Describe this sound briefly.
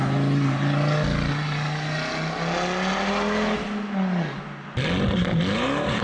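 Tuned Audi RS cars with aftermarket exhaust systems accelerating hard. Each engine note climbs and drops through repeated gear changes, with short sharp cracks from the exhaust, and a car drives past. The sound cuts abruptly from one car to another several times.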